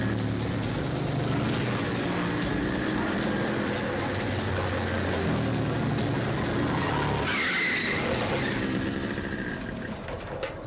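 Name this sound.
motorcycle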